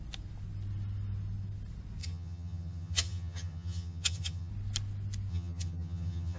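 Sharp clicks and snaps of a Zomei Z818 tripod's leg-lock clips and leg hinges as the legs are pushed back and flipped up to fold it, about ten scattered clicks over a steady low rumble.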